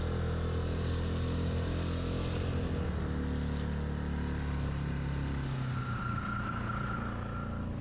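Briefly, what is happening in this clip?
Small outboard motor on a micro skiff running steadily under way, with the hiss of water off the hull.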